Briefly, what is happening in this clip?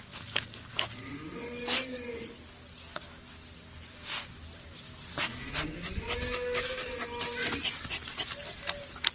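Dog digging into the ground with its nose in the hole: scratching.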